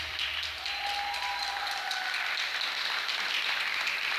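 Audience applauding, many individual claps heard through an even patter.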